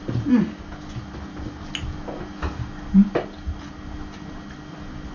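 People biting and chewing crunchy garlic bread, with a few sharp crunch-like clicks and short 'mm' murmurs, over a steady low hum.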